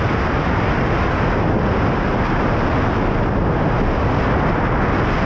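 Loud, steady wind rushing over the camera microphone of a tandem paraglider in flight.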